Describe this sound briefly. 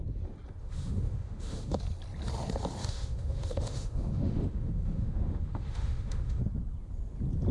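Wind rumbling on the microphone while a kayak paddle dips and splashes in the water.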